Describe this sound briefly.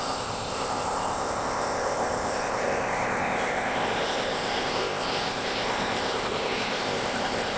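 Handheld propane torch burning steadily with a continuous rushing hiss as its flame is played over a pine board, scorching the surface.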